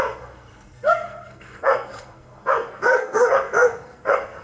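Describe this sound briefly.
A dog barking repeatedly: about a dozen short barks in uneven clusters.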